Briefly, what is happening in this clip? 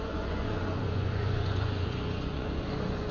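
Street traffic and wind rumble while the motorcycle rolls with its engine dead, out of fuel.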